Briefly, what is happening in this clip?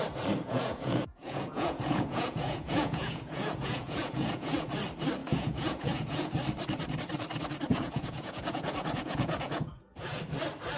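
Tenon saw cutting a small piece of wood held in a bench hook, in steady, even back-and-forth strokes.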